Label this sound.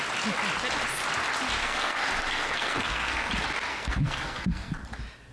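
applause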